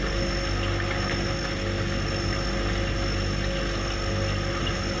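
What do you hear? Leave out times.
A steady low mechanical hum, like a motor running, with a faint rushing noise over it.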